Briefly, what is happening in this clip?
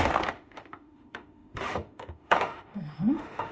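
Clear plastic blister packaging crackling and clicking in about five short bursts as a plastic phone holder is pulled out of its tray.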